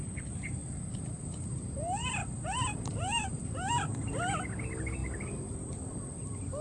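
An animal calling: a quick run of about six short calls, each rising then falling in pitch, then a single call near the end, over a steady high whine.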